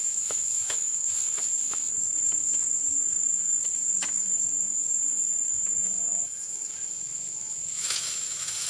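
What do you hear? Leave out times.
Insects droning outdoors: one steady, high-pitched buzz that holds unbroken, with a few brief rustles now and then.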